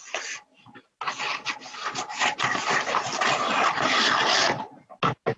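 Scissors cutting through wallpaper along a cardboard edge: a rough, continuous rasp with paper crackling for a few seconds, then two sharp clicks near the end.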